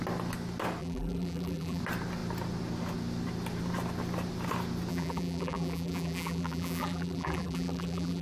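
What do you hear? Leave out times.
Cardboard knife box handled and opened by hand: scattered taps, clicks and light scrapes as the inner tray is slid out of its sleeve, over a steady low hum.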